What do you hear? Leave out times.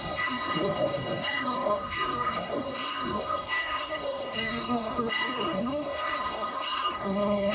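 Canadian National No. 89, a 2-6-0 steam locomotive, standing with steam hissing.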